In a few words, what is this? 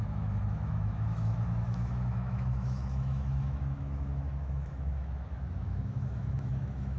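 motor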